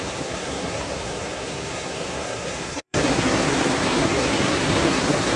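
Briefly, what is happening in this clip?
Rushing water of a mountain stream pouring over rocky cascades and a waterfall.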